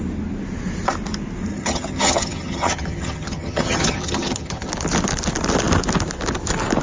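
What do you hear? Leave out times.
Clear plastic zip bag crinkling and rustling as it is handled, with sharp clicks now and then.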